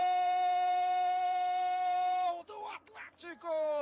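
A Brazilian football commentator's long, drawn-out 'Gol!' shout, held at one steady pitch. It breaks off about two and a half seconds in and quick commentary follows.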